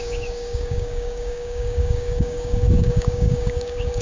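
Wind buffeting the microphone in an uneven low rumble, over a faint steady hum.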